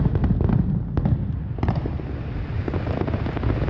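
Fireworks going off: a fast run of crackling pops, with sharper bangs about a second and nearly two seconds in.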